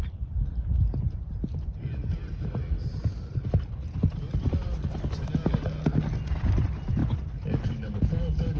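Hoofbeats of a horse moving over a sand dressage arena, a run of soft, irregular thuds that grow louder about midway as the horse passes close by.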